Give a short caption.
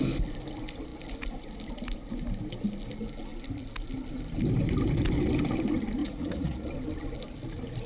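Scuba regulator breathing underwater.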